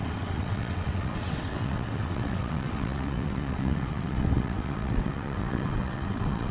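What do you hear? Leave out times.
Class 67 diesel-electric locomotive's two-stroke V12 EMD engine working hard as it pulls the train past, with a rising whine.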